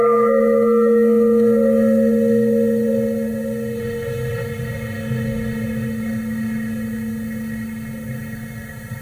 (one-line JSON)
{"title": "Rue du Maréchal Foch, Brillon, France - Brillon (Nord) - église St-Armand", "date": "2021-03-15 14:00:00", "description": "Brillon (Nord)\néglise St-Armand\nTintement cloche grave", "latitude": "50.44", "longitude": "3.33", "altitude": "20", "timezone": "Europe/Paris"}